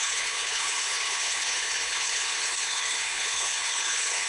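Milwaukee heat gun running steadily, its fan blowing a constant hiss of hot air with a faint motor whine, warming nylon fuel hose so it will take a barbed fitting.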